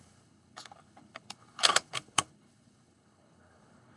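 Sako S20 Hunter bolt-action rifle being handled, its bolt worked to chamber a round: a short run of sharp metallic clicks and clacks, the loudest three close together about two seconds in.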